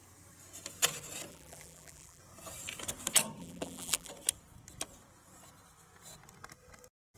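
Clicks and light rattling of M1911-style toy pistol slide parts being handled and set down: a sharp click about a second in, then a run of clicks between about three and five seconds in.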